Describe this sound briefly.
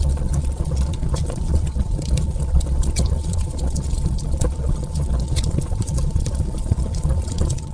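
Irregular crackling and pattering over a steady low rumble, with a thin steady high tone throughout.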